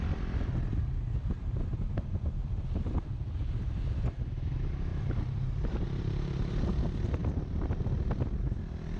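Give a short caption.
Motorcycle engine running steadily while riding, under heavy wind buffeting on the microphone and road rumble.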